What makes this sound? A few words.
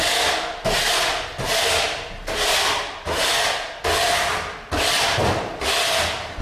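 rubbing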